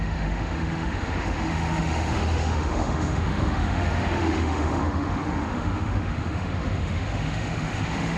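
Road traffic: a motor vehicle's engine hum and tyre noise, swelling about halfway through as it passes close by.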